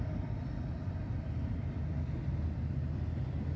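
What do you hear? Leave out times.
Freight train's diesel locomotives approaching and passing, the rumble growing louder.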